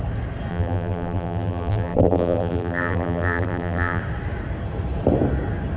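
Two sharp cracks of a hard cricket ball being struck, about three seconds apart, each ringing briefly in the covered nets. Between them a bird calls three times in quick succession.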